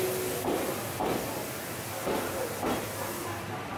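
Electric commuter train pulling slowly out of the station. Its wheels knock over a rail joint in two pairs of clacks, over a steady running hiss that fades near the end.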